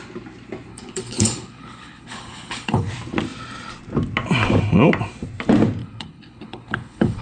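Screwdriver working at a seized Phillips screw in a cast oil pump's back plate: scattered metal clicks, scrapes and knocks as the bit bears down and the pump shifts on the metal bench, the screw not turning.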